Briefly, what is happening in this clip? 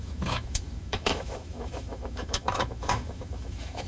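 Scattered light clicks and taps, irregularly spaced, as a Torx 20 screwdriver takes screws out of a dishwasher's plastic pump housing cover and a gloved hand handles them.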